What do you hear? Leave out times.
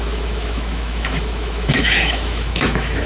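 A large cardboard LEGO box being opened: a few sharp clicks and snaps as the seal and flaps are worked loose.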